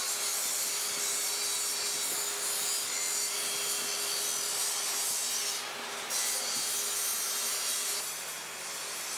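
Powder coating equipment running: a steady, loud rushing hiss of air with a faint steady hum underneath. The hiss dips briefly about five and a half seconds in, and the hum drops lower near the end.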